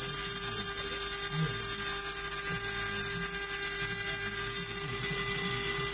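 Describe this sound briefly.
800-watt CNC router spindle milling aluminium, running steadily with a high-pitched whine and cooled by a water-and-air mist spray.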